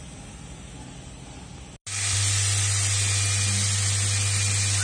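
Automatic screw assembly machine running: a steady hiss with a strong low hum, the buzz of its vibratory bowl feeders. It is quieter for about two seconds, then much louder after a sudden cut.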